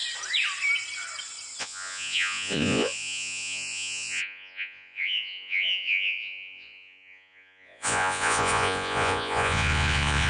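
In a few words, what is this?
motor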